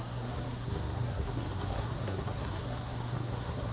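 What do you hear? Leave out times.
Low steady hum under a hiss.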